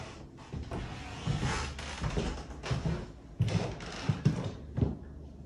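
Footsteps on a hardwood floor: a series of dull thumps at walking pace, with rustling handling noise from a handheld phone.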